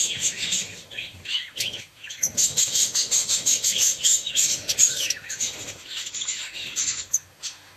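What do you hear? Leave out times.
Budgerigars chattering: a dense, continuous run of quick high chirps and warbles.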